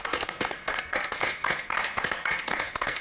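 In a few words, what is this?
hand clapping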